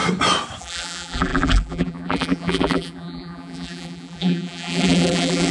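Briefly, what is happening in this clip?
Close handling noises: a few sharp clicks.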